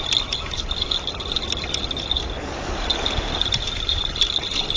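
Spinning reel cranked steadily to retrieve line against a hooked fish: a fast, even whirring click from the reel's gears and anti-reverse, stopping briefly just under three seconds in before the cranking resumes.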